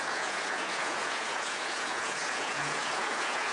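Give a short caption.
Audience applauding steadily.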